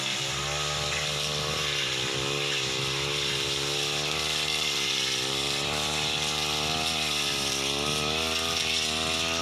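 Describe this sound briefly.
Petrol backpack brush cutter running hard as it cuts through thick brush.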